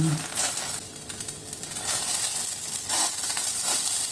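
Egg-and-flour crepe batter sizzling in a frying pan while two silicone spatulas fold it over a minced beef and potato filling, with scrapes and light taps of the spatulas against the pan.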